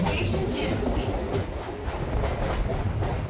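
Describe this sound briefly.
Moving MMTS local train, its wheels rumbling and clattering irregularly over rail joints and points, heard from the coach's open doorway.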